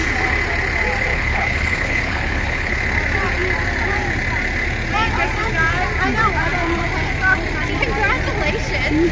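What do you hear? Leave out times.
Fire truck engine running steadily as the truck drives slowly past, with people talking around it.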